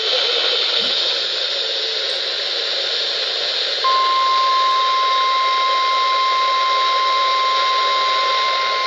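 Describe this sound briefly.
NOAA Weather Radio alert coming through a small handheld radio's speaker.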